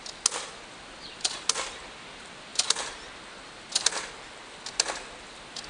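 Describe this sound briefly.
Power nail guns firing nails into new timber roof battens.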